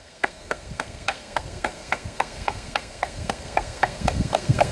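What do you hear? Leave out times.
Small carving axe chopping into a wooden spoon blank on a chopping block.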